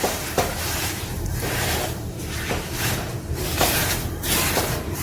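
Silicone spatula stirring and scraping a dry mix of roasted semolina, sugar and milk powder around a pan, in soft repeated sweeps about once or twice a second.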